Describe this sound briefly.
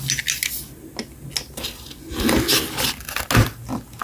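Cardboard box being handled and its side tape cut and pulled open.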